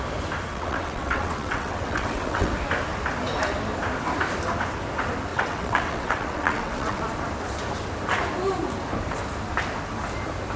Cologne, Friesenplatz, tram entrance hall - Köln, Friesenplatz, subway entrance hall
Recorded july 4th, 2008.
project: "hasenbrot - a private sound diary"
6 July 2008, ~16:00